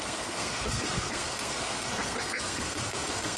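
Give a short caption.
White domestic ducks quacking in short calls.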